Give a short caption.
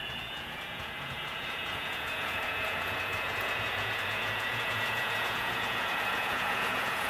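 HO-scale Proto 2000 GP20 model locomotive running on the track: a faint, steady whir of its electric motor and wheels, with a thin high whine. It grows gradually louder as the throttle is turned up toward almost full speed.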